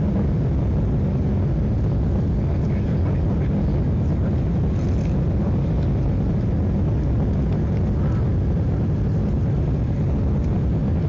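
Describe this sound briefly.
Steady low rumble of a Boeing 777-300ER's GE90 engines and airflow, heard from inside the passenger cabin.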